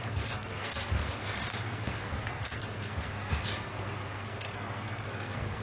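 Siberian kitten's claws scraping and clicking on a hard diatomaceous-earth bath mat as it rolls and paws at it, with a few soft thumps. The scrapes are scattered through the first four seconds, then it goes quieter, all over a steady low hum.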